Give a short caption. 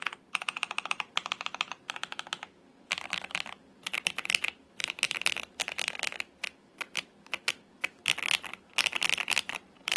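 Typing on a QK65 custom mechanical keyboard fitted with L&F Cotton Candy tactile switches, an aluminium half plate, PE foam and GMK keycaps.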